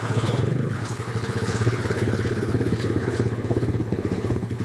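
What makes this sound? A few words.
motorcycle engine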